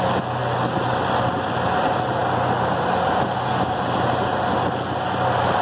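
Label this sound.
tractor engine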